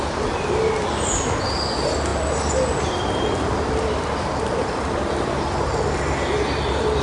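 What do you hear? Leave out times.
Woodland birdsong.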